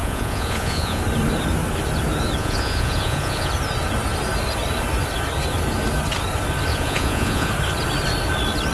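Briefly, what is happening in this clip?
Boeing C-17 Globemaster III's four turbofan engines running at taxi power.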